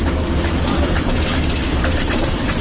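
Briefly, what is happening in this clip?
Steady low rumble of a bus's engine and tyres on a rough dirt road, heard from inside the cabin.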